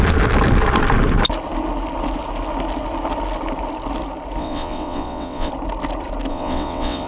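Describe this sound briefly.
Wind rushing over a bike-mounted camera's microphone and mountain-bike tyres rolling on a rough lane, a loud, heavy rumble.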